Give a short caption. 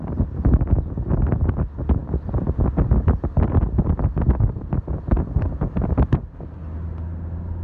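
Low, steady rumble of a car driving, heard from inside.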